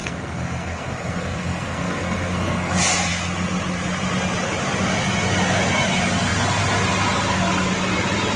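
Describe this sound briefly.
Heavy trucks and other vehicles climbing a steep hairpin bend, their engines running under load.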